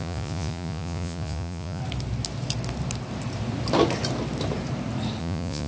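Charcoal grill fire under grilling fish, crackling with scattered sharp pops over a steady low hum. A brief louder rustling noise comes about three and a half seconds in.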